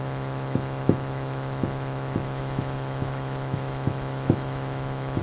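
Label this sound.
marker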